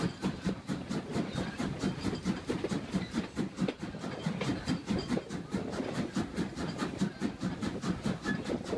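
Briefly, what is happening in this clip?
Steam locomotive working along the line, its exhaust chuffing in a quick, even rhythm with steam hiss.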